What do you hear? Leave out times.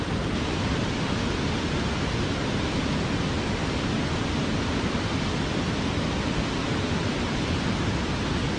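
River rapids: white water rushing steadily over a low rock ledge and churning between rocks, a deep, even rush.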